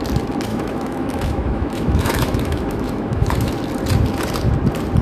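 Butter paper (baking parchment) crinkling and crackling irregularly as hands fold and pull it back from the sides of a baked brownie, over a faint steady hum.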